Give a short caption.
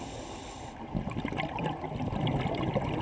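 Scuba diver breathing through a regulator underwater: a short hiss on each inhale.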